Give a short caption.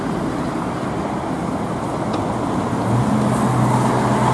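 Diesel city buses driving past: engines pulling away and climbing through the gears with rising engine notes.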